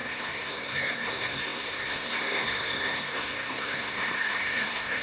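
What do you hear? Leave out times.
TRESemmé Salon Smooth Professional hair dryer running steadily: a constant rushing hiss of air with a thin steady whine, swelling and easing a little as it is moved around the head.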